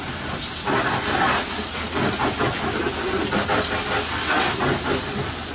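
Water spraying from a hose nozzle into metal wire pigeon cages, a steady hiss with splashing off the bars and floors. The spray gets louder about half a second in.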